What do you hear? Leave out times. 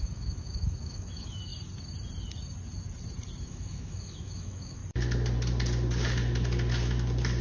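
Insects chirping: a pulsing high trill over a steady high whine, with a few faint clicks.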